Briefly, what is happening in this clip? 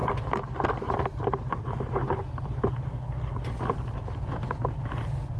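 Camera being set down and handled: scattered clicks and knocks over a steady low rumble on the microphone.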